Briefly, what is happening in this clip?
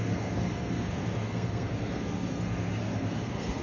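Steady low hum of refrigerated meat display cases in a butcher shop, their compressors and fans running.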